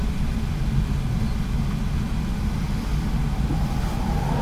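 Steady low rumble of a van's engine and road noise heard from inside the cabin while driving.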